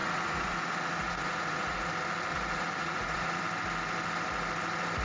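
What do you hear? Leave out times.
Diesel engine of a Fendt Katana 65 self-propelled forage harvester running steadily just after start-up, a loud even drone with a hiss and a steady hum.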